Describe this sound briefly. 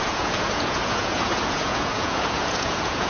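Steady rain falling, an even hiss with a few sharper drop ticks now and then.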